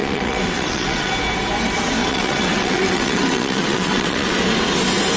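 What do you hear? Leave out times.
Lucknow Metro train at a station platform.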